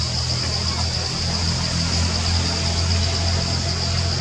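Forest ambience: a steady high-pitched insect drone over a low, steady rumble.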